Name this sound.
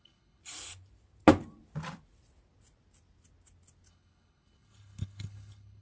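spray can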